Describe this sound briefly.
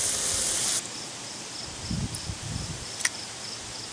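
Bacon strips sizzling on a hot grilling stone.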